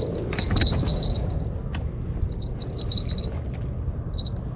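Small fishing bell clipped to the rod tip jingling on and off in short bursts as the rod is carried and moved, with a few light clicks over a steady low rumble.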